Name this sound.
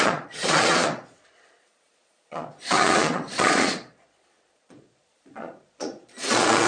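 cordless drill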